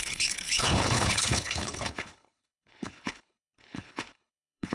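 A crash of shattering glass, loudest about a second in and dying away over about two seconds, followed by a few faint short clicks.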